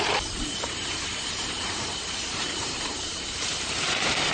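A rushing noise cuts off abruptly less than half a second in, leaving a steady hiss of night ambience. About four seconds in, leaves and branches rustle as they brush past, ending in a sharp click.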